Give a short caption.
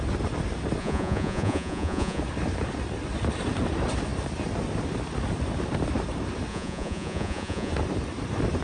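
Passenger train running along the track: a steady rumble and rattle of wheels on rail, with wind noise.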